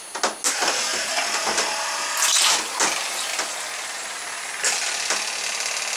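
Small electric motor salvaged from a solar vent whirring as it drives the propeller of a polystyrene toy boat, churning the bath water with a steady fizzing hiss from under half a second in. There are a few handling clicks at the start, a louder splashy burst about two seconds in and a sharp knock about four and a half seconds in.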